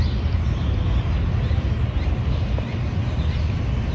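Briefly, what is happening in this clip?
Birds chirping over a steady low outdoor rumble.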